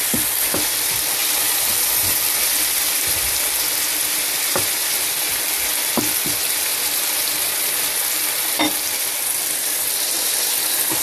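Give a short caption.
Chopped onion, tomato and minced meat sizzling in hot oil in a frying pan while a wooden spatula stirs them, a steady hiss. Now and then the spatula taps sharply against the pan.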